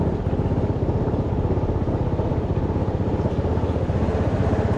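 Small motorboat's engine running steadily, loud, with a fast, even pulsing chug.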